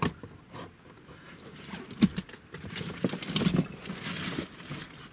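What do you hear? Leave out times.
Close rustling and crinkling with irregular clicks and knocks, as of something being handled right by the microphone.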